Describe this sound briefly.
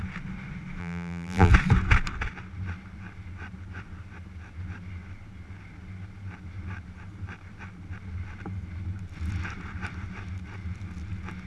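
Wind rumbling over an action camera's microphone.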